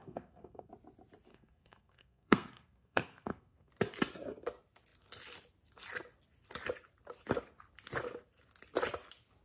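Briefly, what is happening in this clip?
Glossy slime being worked by hand, making sticky wet pops and clicks as it is picked out of a plastic tray, squished and pulled apart.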